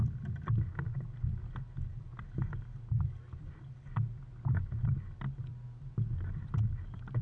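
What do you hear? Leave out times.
A small open fishing boat rocking on choppy sea, with water slapping the hull and irregular knocks and clicks from tackle and gear being handled on board, over a steady low rumble.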